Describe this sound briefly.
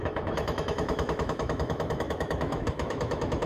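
Excavator-mounted hydraulic breaker (hoe ram) hammering on ledge rock in rapid, even blows, breaking up the bedrock.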